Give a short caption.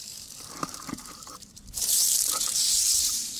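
Rattlesnakes in a den buzzing their rattles as a defensive warning: a steady, high, hiss-like whirr.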